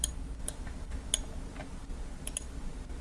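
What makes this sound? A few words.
computer mouse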